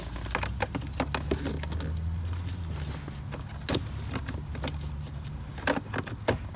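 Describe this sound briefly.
Plastic scraping, rattling and clicking as a cabin air filter is slid into its plastic housing behind the glovebox.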